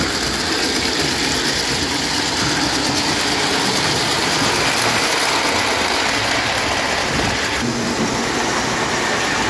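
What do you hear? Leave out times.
Bing 0 gauge live steam locomotive.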